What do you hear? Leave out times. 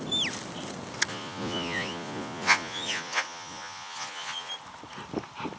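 Short, high whistles that swoop down and back up in pitch, repeated several times, with a few sharp clicks in between.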